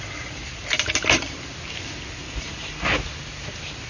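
Microphone stand's folding tripod legs being pulled out and spread: a few short clicks about a second in, one louder than the rest, and one more faint click near the end, with near silence between.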